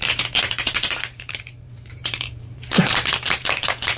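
A small bottle of alcohol ink being shaken hard, rattling in two quick bouts about three seconds apart. The shaking remixes the pigment that has settled at the bottom of the bottle.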